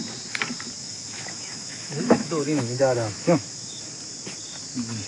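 Steady, unbroken high-pitched chorus of insects, typical of crickets or cicadas in dense vegetation. A voice speaks briefly in the middle, about one and a half to three seconds in.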